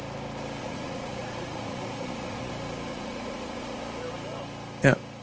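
Harbor Freight Predator 9500 inverter generators running steadily in parallel, an even engine hum, carrying the house's load just after an air-conditioner compressor has started.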